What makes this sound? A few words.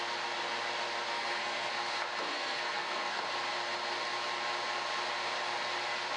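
shop vacuum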